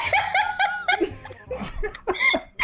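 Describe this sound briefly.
Two girls laughing over a video chat, in three bouts.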